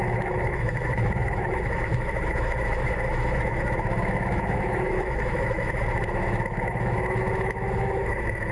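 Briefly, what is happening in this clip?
Go-kart engine running at speed, its pitch rising and falling again and again as the kart accelerates and slows.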